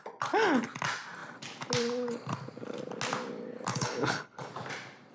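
A run of sharp clicks and clacks, the loudest right at the start, as shattered frozen plastic toy diamonds are handled and gloved hands clap.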